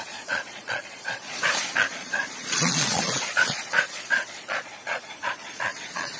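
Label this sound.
dog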